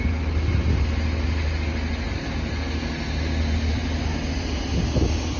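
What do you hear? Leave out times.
A train running close by with a steady deep rumble.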